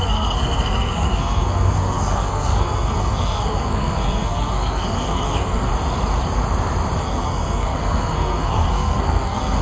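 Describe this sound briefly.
Steady outdoor ambience.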